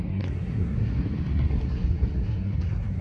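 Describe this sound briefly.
Steady low rumble inside the cabin of a Boeing 787-8 airliner as it lands and rolls out along the runway.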